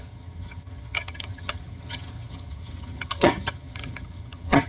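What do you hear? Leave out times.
Handling noise from wrapping a steel motorcycle exhaust downpipe in fiberglass heat wrap: scattered clinks and knocks of the pipe against the workbench.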